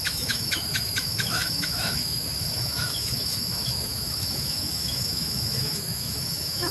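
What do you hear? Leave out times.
Backyard ambience: chickens clucking on and off over a steady high-pitched insect buzz.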